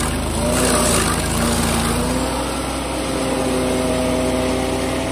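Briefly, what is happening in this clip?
Stump grinder engine running while its cutting wheel grinds a soft willow stump, with a rough grinding noise over the engine. The engine pitch wavers and sags under load while cutting.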